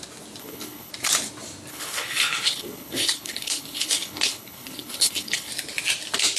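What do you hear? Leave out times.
Peeling the liner off red high-tack tape on a card frame's tabs and handling the card: scattered crackling, scratching and sharp clicks.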